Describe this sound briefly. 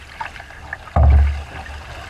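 Choppy lake water slapping against the hull of a small boat as it crosses in strong wind.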